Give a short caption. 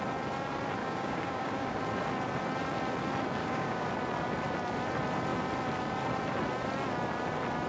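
Parrot Disco fixed-wing drone's electric pusher motor and propeller running with a steady buzzing whine, its pitch wavering slightly, over a rush of air noise.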